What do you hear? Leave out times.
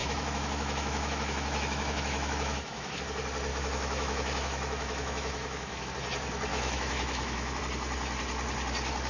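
The engine of a homemade wood-hauling truck runs steadily at a low, even pitch.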